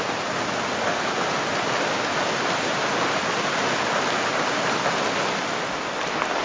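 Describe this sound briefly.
Steady rain falling on dense rainforest foliage.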